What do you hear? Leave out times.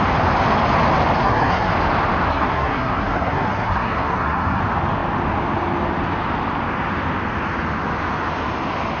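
Boeing 777-200 twin jet engines at high thrust as the airliner rolls down the runway.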